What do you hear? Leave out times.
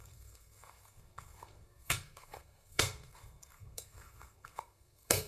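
Bread dough being kneaded by hand on a silicone mat.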